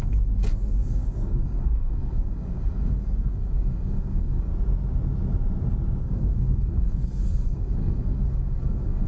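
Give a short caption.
Steady low engine and road rumble inside a moving car's cabin.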